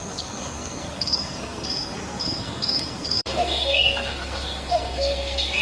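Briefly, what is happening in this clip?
Wild birds calling.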